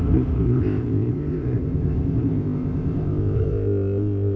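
Kawasaki ZX25R's 250 cc inline-four engine running through a loud aftermarket exhaust while riding. The engine note dips briefly about half a second in and again around two seconds in, then climbs steadily near the end as it accelerates.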